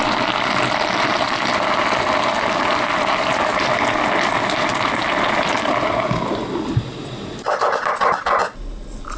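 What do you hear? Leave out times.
Liquid kitchen sounds: a short pour of Chungha rice wine into the pot.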